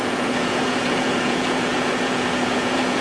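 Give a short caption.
1978 GE Dual Wave microwave oven running with a plate of broccoli inside: a steady electrical hum over fan noise. A few faint high ticks come now and then.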